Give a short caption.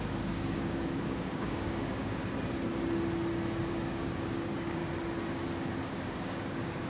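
Steady industrial machine hum with a constant tone, from a horizontal hydraulic baler and its feed conveyor running.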